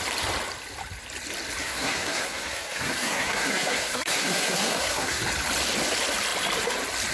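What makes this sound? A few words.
lake waves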